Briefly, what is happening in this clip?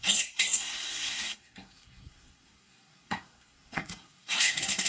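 Ryobi cordless drill with an 8 mm socket bit backing out screws.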